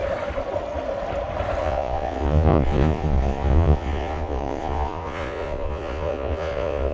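Wind rushing over the microphone and tyre noise on asphalt from a Tour Easy recumbent bicycle ridden at speed: a steady hum with a low rumble that swells for a second or two in the middle.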